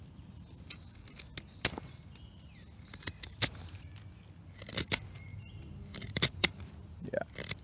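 Leatherman C33X folding knife whittling a stick: a series of short, sharp cutting strokes as the blade shaves the wood, unevenly spaced and coming more often in the second half.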